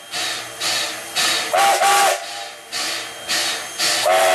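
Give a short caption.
Steam hissing steadily from Canadian National 2-6-0 steam locomotive #89 as it runs.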